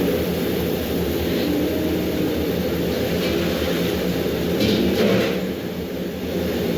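Steady low rumble with a hum from a commercial kitchen range heating large stockpots, the nearest at a rolling boil. A brief louder sound breaks in about four and a half seconds in.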